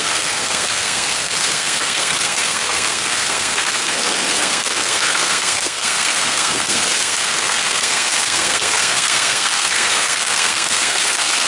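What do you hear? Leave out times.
Heavy rain pouring down during a severe thunderstorm: a dense, steady hiss of rain on roofs and pavement that grows gradually louder.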